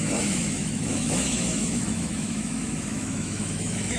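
Motorcycle engines running as the bikes ride slowly past, a steady low engine sound with small changes in throttle.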